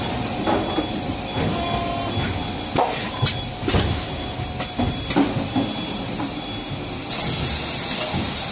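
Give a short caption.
Powerjet EB180U extrusion blow moulding machine running its cycle: a series of clacks and knocks from the moving mould and carriage over pneumatic hissing.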